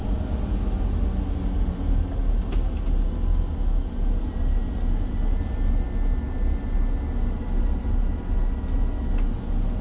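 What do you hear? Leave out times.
Diesel engine of a Liebherr LTM mobile crane idling steadily, a low pulsing rumble heard from inside the operator's cab.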